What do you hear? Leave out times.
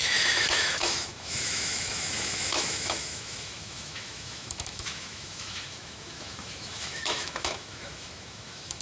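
Scattered clicks, taps and rustling as a laptop presentation is set up at a lectern.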